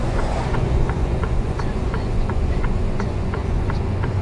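Turn-signal indicator of a Mercedes-Benz Antos 1824 lorry ticking steadily, about three clicks a second, over the low drone of the truck's diesel engine heard inside the cab.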